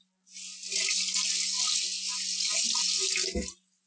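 Kitchen sink tap running into the basin for about three seconds. It starts about half a second in and stops just before the end, with a low knock as it stops.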